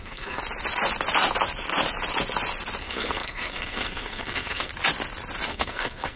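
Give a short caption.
Plastic wrapping of a Charm sanitary-pad pack crinkling as it is opened and handled.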